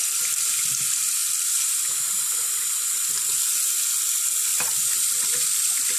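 Tap water running steadily into a sink and splashing over a plastic toner waste bin held under the stream as it is rinsed out, with a single light knock about five seconds in.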